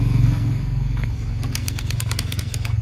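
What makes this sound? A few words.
cricket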